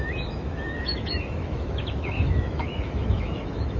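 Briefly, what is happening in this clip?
Birds chirping and singing, many short calls scattered throughout, over a steady low outdoor background noise.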